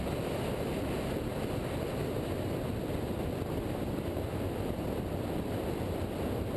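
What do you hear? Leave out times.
Steady, loud rush of wind and road noise over a bonnet-mounted camera on a 2004 Mini Cooper S driving at track speed.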